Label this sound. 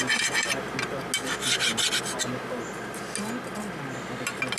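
file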